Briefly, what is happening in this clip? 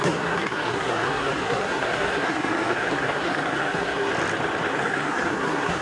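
Engine of a vintage steel-wheeled tractor running steadily at low speed as it drives slowly.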